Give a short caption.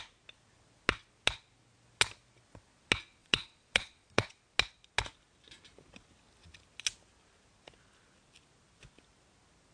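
Batoning firewood: a wooden baton knocking on the spine of a knife to split a log, a long run of sharp knocks, irregular and often in quick runs of two to five, with short pauses between the runs.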